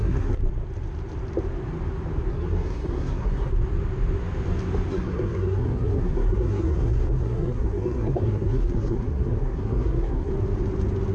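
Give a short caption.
Small boat's outboard motor running steadily: a low rumble with a constant hum.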